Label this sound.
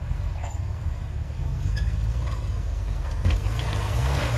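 jeep engine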